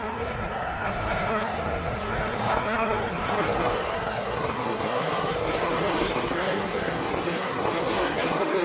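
Boeing 787-8's twin turbofan engines at approach power as the jet passes close by on its landing approach, gear down: a loud, steady jet roar whose whine slides down in pitch near the end as it goes past.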